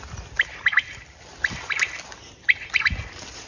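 Small birds calling in short high chirps, a few every second, with a soft low thump about two and a half seconds in.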